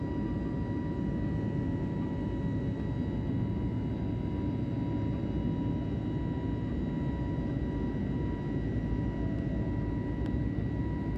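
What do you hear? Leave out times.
Jet airliner cabin noise during the climb after take-off: a loud, steady rush of engine and air noise, heaviest in the low end, with thin steady high tones running through it.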